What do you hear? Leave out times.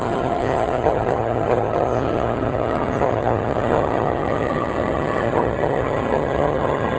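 Shinkansen bullet train pulling into the platform and slowing: a whine falls slowly in pitch as it brakes, over the steady rumble and clatter of its wheels.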